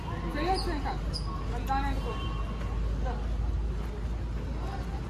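Several people's voices talking and calling out, over a steady low rumble.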